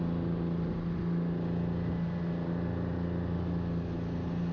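Sportfishing boat's engine running at a steady speed, a constant low drone with a hum.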